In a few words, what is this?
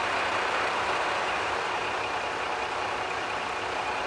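diesel railcar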